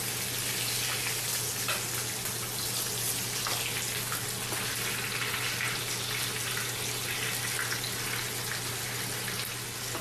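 Chicken leg pieces sizzling steadily as they fry in oil in a pan, with scattered clicks and scrapes of metal tongs and a spatula turning them, the sharpest about one and a half seconds in. A steady low hum runs underneath.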